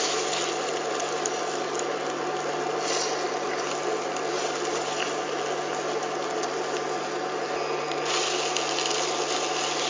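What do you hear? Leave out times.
Eggs sizzling softly in a nonstick frying pan while a spatula stirs and folds them into a scramble, with light scrapes and taps of the spatula against the pan. A steady hum runs underneath.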